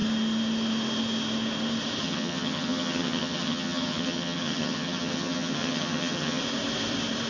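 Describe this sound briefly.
Loud, steady jet-engine whine and roar from a widebody twin-jet airliner during pushback by a tow tug, with a thin high whine throughout.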